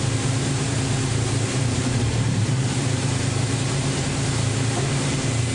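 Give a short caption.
Daewoo Puma 2000SY CNC lathe running under power, a steady machine hum from its drives.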